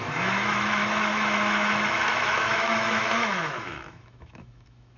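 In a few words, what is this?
blender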